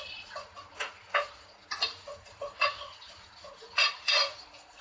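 Irregular sharp clicks and taps at a nonstick frying pan as mustard seeds, curry leaves and green chillies are put into its oil for tempering, the two loudest about four seconds in.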